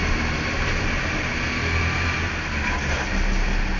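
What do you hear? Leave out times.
Go-kart motor running hard on a lap, heard from on board; its pitch rises and falls slowly as the kart speeds up along the straights and slows for the corners.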